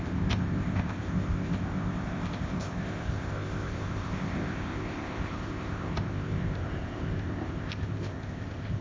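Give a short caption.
Stopped Amtrak Pacific Surfliner train with its diesel locomotive idling.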